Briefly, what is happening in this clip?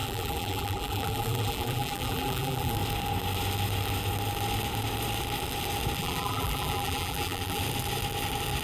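Shielded metal arc (stick) welding with a 7018 electrode on a steel fillet joint: the arc burns with a steady crackling sizzle, like bacon frying, and never breaks.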